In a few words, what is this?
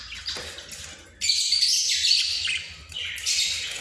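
budgerigar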